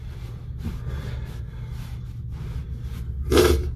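A man sneezes once, a short sharp burst near the end, which he puts down to his sinuses. Before it there is only faint room noise.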